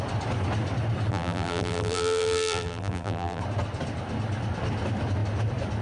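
Miniature steam railway train running, heard from an open passenger carriage: a steady low rumble with wheel clicks over the rail joints. About one and a half seconds in, the locomotive's steam whistle gives one short blast, about a second long.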